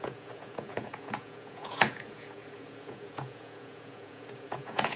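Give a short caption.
Chef's knife slicing through poblano peppers and tapping the wooden cutting board: irregular crisp clicks and knocks.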